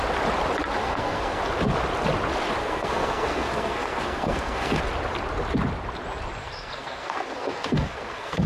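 Single-blade canoe paddle strokes dipping and pulling through the water beside an open canoe, a short splash roughly every second, over a steady rush of choppy river water.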